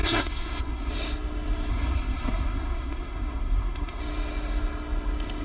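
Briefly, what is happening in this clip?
Room tone through the narrator's microphone: a steady faint hum and hiss.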